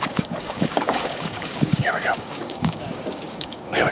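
Dogs moving in shallow lake water, with scattered light splashes and clicks, and a short whine about halfway through.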